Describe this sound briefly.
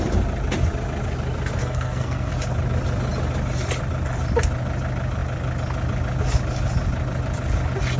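A vehicle engine idling steadily, a low hum that runs throughout, with scattered small clicks over it.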